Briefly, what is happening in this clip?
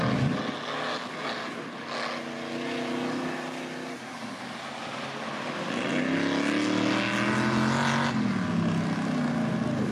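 Pickup truck engines revving hard as the trucks power through deep mud, the pitch rising and falling again and again.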